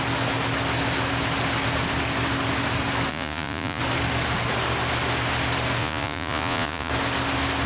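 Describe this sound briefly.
Steady low drone of a ship's engine over a hiss of wind and water.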